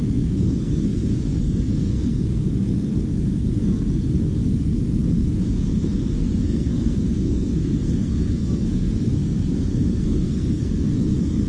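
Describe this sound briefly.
Waterfall: falling water making a steady, deep rushing noise.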